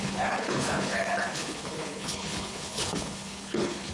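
A person's voice talking faintly in a room, with three sharp knocks, the loudest near the end.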